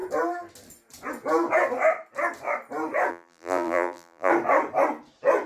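Basset hounds barking in play, a rapid run of pitched, baying barks at about two a second.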